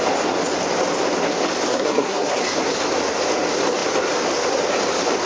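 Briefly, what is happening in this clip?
Ex-Tokyu 7000-series stainless electric railcar with Hitachi electrical equipment running along the line, heard from inside its rear cab: a steady rumble of wheels on rail with scattered rail-joint clicks.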